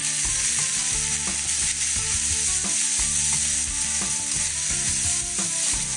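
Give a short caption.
Shredded vegetables sizzling in hot oil in a metal wok, stir-fried with a metal spatula that scrapes and clicks against the pan many times. The vegetables have just gone in on top of fried garlic and candlenut paste and are being cooked until they wilt.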